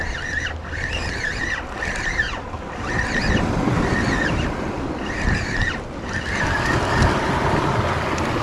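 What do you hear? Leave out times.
Spinning reel being cranked steadily to bring in a hooked fish.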